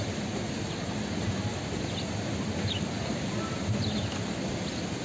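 Steady outdoor background noise with a few faint, short, high bird chirps about two, three and four seconds in.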